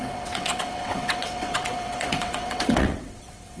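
Irregular clicking of typing on a computer keyboard over a faint steady whine, ended by a single thump about three seconds in.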